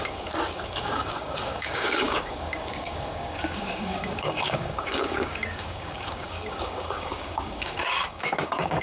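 Several people eating pho at a table: spoons and chopsticks clinking against bowls amid slurping of noodles and broth, with a cluster of sharper clinks near the end.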